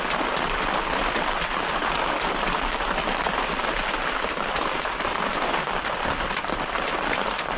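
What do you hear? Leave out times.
Steady rain falling on a plastic tarpaulin shelter: a dense, even patter of drops.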